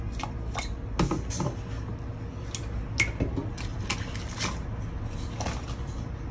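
Vegetables being placed into a stainless steel pot of water: scattered light knocks, clicks and small splashes as the pieces go in and the hand moves among them, over a low steady hum.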